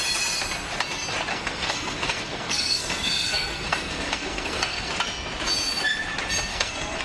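Freight train's covered hopper cars rolling past at close range: a steady rumble of steel wheels on rail, with wheels clacking over the rail joints and short, high-pitched wheel squeals coming and going.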